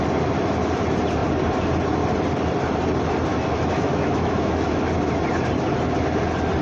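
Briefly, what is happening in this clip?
Steady, dense din of a large flock of three-week-old broiler chickens in a closed shed, with a few faint higher peeps, over a constant low hum.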